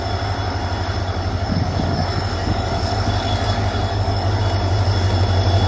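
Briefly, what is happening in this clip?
WDG-4D diesel-electric locomotive running past under power, its EMD 16-cylinder two-stroke diesel engine giving a deep, fast-pulsing rumble over a steady high whine.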